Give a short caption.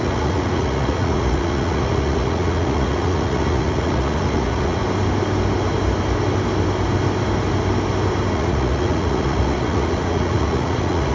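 Steady drone of an ATR 72-600's twin Pratt & Whitney PW127 turboprop engines and propellers, mixed with airflow noise, heard from inside the flight deck on final approach. It runs evenly, with a low hum underneath and no change in pitch.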